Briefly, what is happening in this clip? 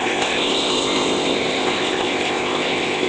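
1961 Ariens 10ML-35 snowblower's small four-stroke engine running steadily out of gear, with auger and wheels not engaged. It runs pretty good, on fresh gas and fresh oil, with its carburetor not yet cleaned.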